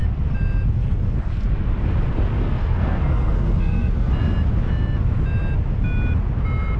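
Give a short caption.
Paragliding variometer sounding its climb tone.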